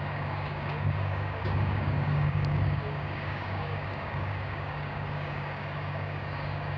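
Steady rumble and wheel-on-rail noise inside a Corail passenger coach running at speed, swelling a little for about a second partway through.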